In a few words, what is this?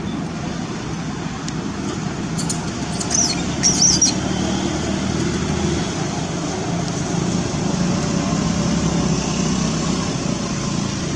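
monkey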